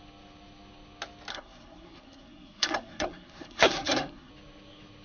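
Stainless steel rod and tools being handled on a workbench: scattered light clicks, then two bursts of sharp clatter about two and a half and three and a half seconds in, the second the loudest, over a steady low hum.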